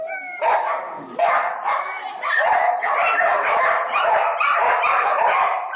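Dog barking over and over during an agility run, in separate barks at first and then almost without a break from about two and a half seconds in.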